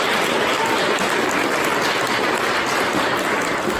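Audience applause: many people clapping at once, steady and loud, beginning to ease off near the end.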